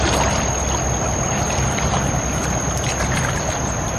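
Shallow stream water running, with irregular splashing and sloshing as hands rummage in the water along the streambed.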